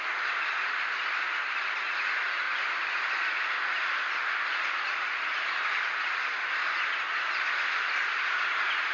Binaural recording of huge amounts of birds (purple martins?) gathering on trees just before the dusk.
Recorded with Soundman OKM on Sony PCM D-100